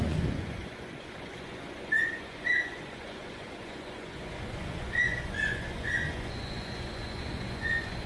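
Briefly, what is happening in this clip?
Heavy vehicle engines of a mobile crane and truck running steadily during a container lift.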